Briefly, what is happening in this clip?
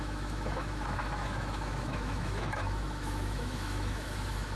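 Engine idling: a steady low drone, with scattered clicks and small rattles over it.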